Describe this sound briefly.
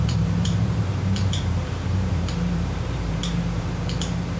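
Computer mouse clicking about a dozen times at an irregular pace, over a steady low hum.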